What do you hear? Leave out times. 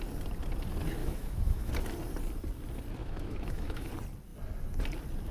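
Devinci Wilson downhill mountain bike descending a dirt trail at speed: a constant rush of tyre roar and wind on the microphone, with sharp rattles and clacks from the bike over bumps.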